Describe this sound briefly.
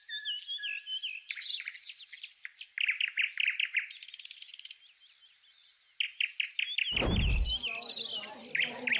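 Several songbirds chirping and trilling.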